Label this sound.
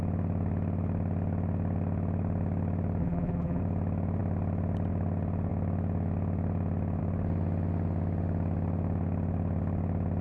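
motorcycle exhaust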